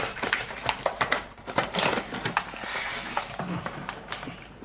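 Cardboard toy box being pulled apart and its clear plastic tray handled: rustling and crackling with many quick clicks in the first couple of seconds, growing quieter toward the end.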